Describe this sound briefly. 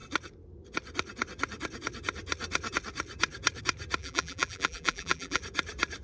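Saw edge on the high-carbon-steel 4Patriots Ready Shovel sawing back and forth across a dry wooden stick, its teeth rasping into the wood. A few trial strokes come first.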